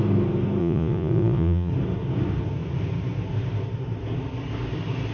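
A low, steady motor hum made of several held tones, rising and falling slightly in level.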